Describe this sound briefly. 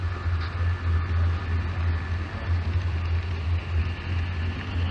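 Model freight train rolling past, pulled by a model diesel locomotive.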